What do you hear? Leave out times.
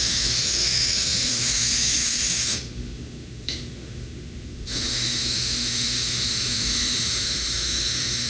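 Aerosol can of spray adhesive hissing in two long sprays.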